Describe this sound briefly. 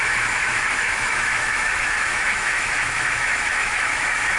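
Simulated ALCO 251 V-16 diesel engine sound from a Tsunami DCC sound decoder, played through a model locomotive's tiny sugar-cube speaker.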